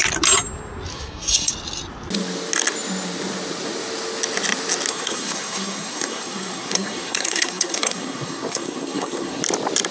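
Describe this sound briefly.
Scattered light metallic clinks and scrapes of a light bar's steel mounting brackets and hardware being handled and fitted.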